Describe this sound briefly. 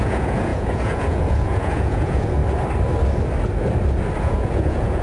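Freight cars of a Union Pacific manifest train, centerbeam flatcars loaded with lumber, rolling past close by: a steady, loud noise of steel wheels running on the rails.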